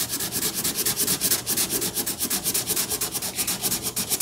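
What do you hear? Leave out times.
Felt-tip marker colouring on paper.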